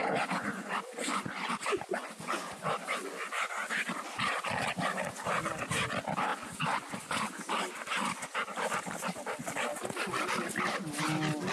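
A Brittany spaniel and a golden retriever play-fighting: dog growls and panting mixed with short, irregular scuffling noises, and a brief whine near the end.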